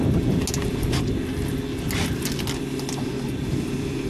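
Boat engine running steadily at a low trolling idle, a constant low hum. A few light clicks and rattles sound over it, about a second in and again around the middle, as hooks and lures are worked free of the fish.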